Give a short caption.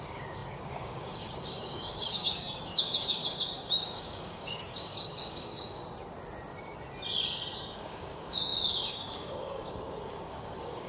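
Birds chirping and trilling, high and rapid, in spells with short lulls, over a faint background hiss.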